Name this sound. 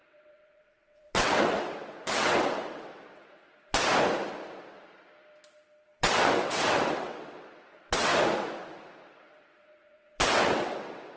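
rifle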